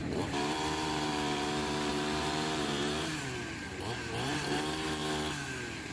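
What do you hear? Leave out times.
Chainsaw cutting into a log, its engine revving up and dropping back again and again as the chain bites into the wood and eases off.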